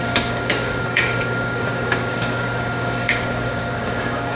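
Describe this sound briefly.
Several sharp clicks at irregular intervals, seven or so, from controls on bench test equipment being worked by hand. Under them runs a steady electrical hum with a faint high steady tone.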